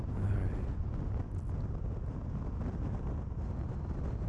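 Steady in-cab drone of a 2015 Ford F350 dually pickup cruising at highway speed: its 6.7-litre Power Stroke V8 diesel, tyre and wind noise blended into an even low rumble.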